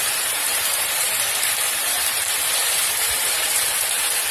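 Steady sizzling with fine crackles from a hot nonstick pan of layered biryani rice and fried onions cooking on a gas stove.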